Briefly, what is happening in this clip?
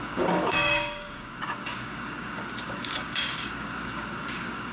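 Scattered clicks, taps and knocks as a Morimoto 4x6 LED headlight and its 3D-printed ABS bracket are handled and unbolted on a steel workbench.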